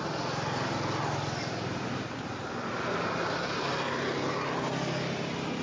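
A motor engine droning, with a steady low hum that swells twice.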